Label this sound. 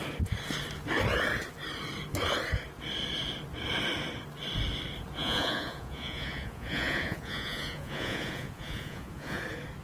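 walking person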